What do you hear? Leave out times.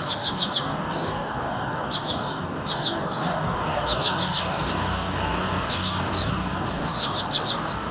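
A male sunbird singing.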